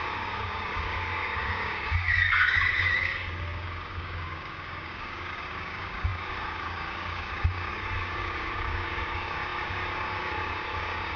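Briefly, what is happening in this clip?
Indoor racing go-kart heard from on board, its motor running steadily with a pitch that rises and falls with speed through the corners, and a few brief higher squeals along the way.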